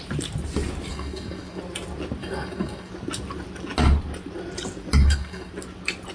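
Metal forks and spoons clicking and scraping against ceramic soup bowls, with soft chewing, while noodle soup is eaten. Two louder knocks with a dull thud come about three and a half and five seconds in.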